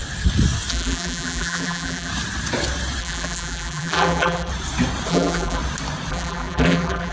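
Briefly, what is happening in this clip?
Barbecue grill hissing steadily as peppers roast on it, with a few sharp knocks.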